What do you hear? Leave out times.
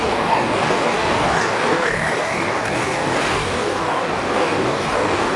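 Motorboat under way on a river: the steady rush of water churning along the hull and wind, over the drone of the boat's engine.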